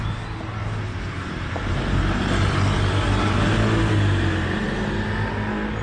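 A motor vehicle passing: a low engine hum with road noise that swells to a peak about halfway through, then fades.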